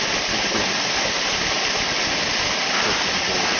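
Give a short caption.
Steady rushing of running water, an unbroken hiss.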